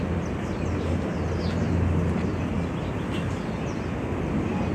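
Small birds chirping again and again in short, quick, falling notes over a steady hiss of rain, with a faint low rumble underneath.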